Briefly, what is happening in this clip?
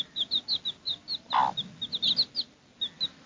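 Newly hatched Aseel chicks peeping, a steady run of short high chirps.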